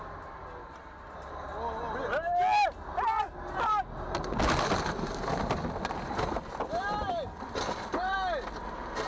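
A mining haul truck crushing the cab of a small vehicle: crunching metal and breaking windscreen glass, densest about four and a half seconds in, over a low engine rumble. A person inside cries out again and again in short, rising-then-falling yells.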